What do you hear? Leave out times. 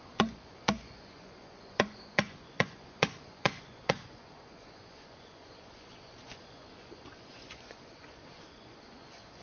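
A machete chops a green bamboo pole.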